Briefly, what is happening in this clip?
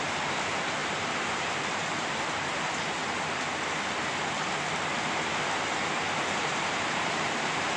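Heavy rain falling steadily on wet paving stones, an even hiss with no change in strength.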